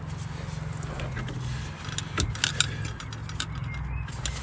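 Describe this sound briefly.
Scattered light clicks and taps of a hand tool being set onto the Jubilee clip (hose clamp) on a diesel fuel filter, as the clip is about to be tightened. A steady low hum runs underneath.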